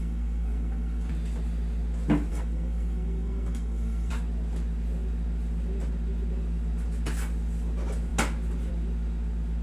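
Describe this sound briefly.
Steady low hum of a window air conditioner, with a few short sharp cracks as hands press down on a man's back during a back massage.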